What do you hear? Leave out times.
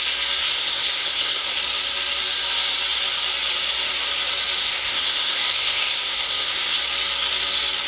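Excavator-mounted Echidna tunnel saw wet-cutting a concrete block with its large diamond blade: a steady, high-pitched grinding of the spinning blade biting into the concrete, with a few steady tones beneath.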